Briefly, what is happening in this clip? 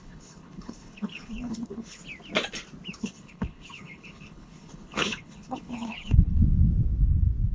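Chickens clucking, with many short high calls repeating.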